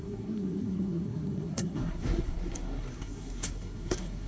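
Van engine running with a loud steady low rumble, a few short clicks over it.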